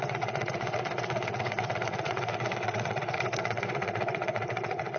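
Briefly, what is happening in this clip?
Seaflo 12V diaphragm pressure pump of a Facelift window-cleaning system running with a steady, fast-pulsing hum while its controller button is held down. The controller won't hold its pressure setting, so the pump keeps running only while the button is pressed.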